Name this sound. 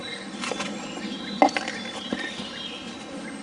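ambience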